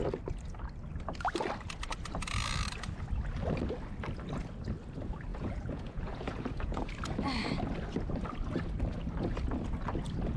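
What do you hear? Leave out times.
Water lapping against a kayak hull with wind rumbling on the microphone.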